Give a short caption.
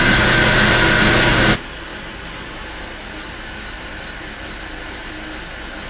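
Large bandsaw sawmill running loud and steady through an Osage orange log, an even whir with a high whine.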